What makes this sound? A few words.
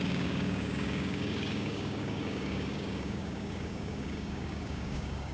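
jet engine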